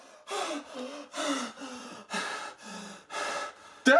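A man breathing hard in quick, audible gasps, about seven breaths in and out.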